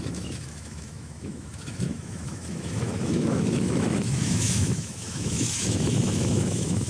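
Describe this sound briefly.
Wind buffeting the microphone: a low, rushing roar that swells and eases in several gusts.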